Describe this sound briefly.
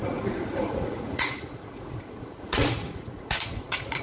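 Small hammer striking the long arm of an Allen key clamped in a cordless drill's keyless chuck, knocking the chuck loose to unscrew it from the spindle: about half a dozen sharp metal strikes.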